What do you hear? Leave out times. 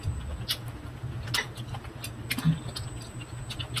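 Close-up chewing of crisp unripe green mango.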